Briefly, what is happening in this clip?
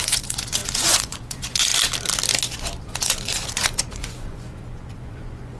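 A Topps Finest baseball card pack wrapper being torn open and crinkled by hand.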